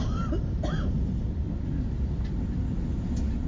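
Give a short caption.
Passenger train running along the track, heard from inside the carriage.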